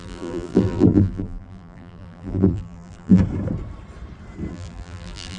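Several dull knocks and bumps against a metal boat's hull while a found anchor is hauled up over the side. The loudest cluster comes about a second in, and two more follow a second or two apart.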